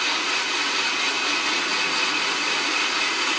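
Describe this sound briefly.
Electric mixer grinder running, grinding a mustard-seed masala paste with garlic and chilli in its small jar.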